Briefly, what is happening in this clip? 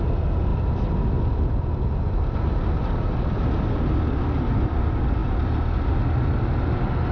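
Steady travel noise of a moving road vehicle: a constant low rumble of engine, tyres and air, with faint steady whining tones above it.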